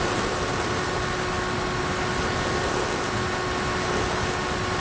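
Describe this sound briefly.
Firstar 2000 FPV model plane in cruising flight, heard from its onboard camera: a steady motor and propeller whine over constant wind rush.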